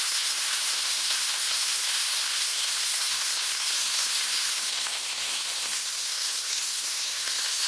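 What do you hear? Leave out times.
Chicken breasts frying in oil and butter in a cast-iron skillet: a steady sizzle.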